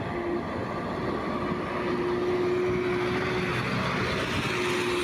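A small dump truck's diesel engine running under load as the truck climbs slowly up a sandy dirt track, with a steady whine over the engine noise. It grows slightly louder over the first couple of seconds as the truck comes closer.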